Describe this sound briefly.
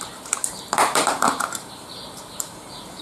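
Clear plastic tub of wax melts being handled and its lid pried open.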